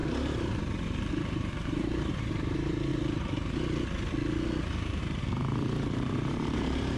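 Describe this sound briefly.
Dirt bike engine running at trail speed, heard from on the bike, its revs rising and falling with the throttle.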